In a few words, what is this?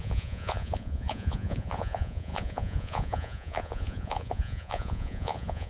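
birds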